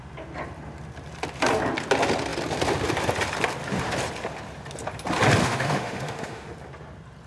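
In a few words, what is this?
building demolition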